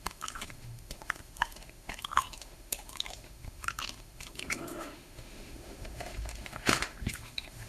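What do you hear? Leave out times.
Close-up chewing of coated gum pellets: irregular wet clicks, smacks and crunches.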